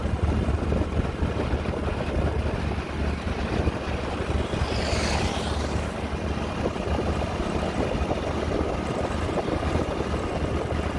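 Steady road and engine noise of a motorcycle ride at highway speed, heavy in the low end with wind rumble on the microphone. A brief higher rushing sound comes about five and a half seconds in.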